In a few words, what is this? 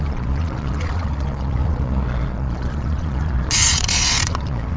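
fishing reel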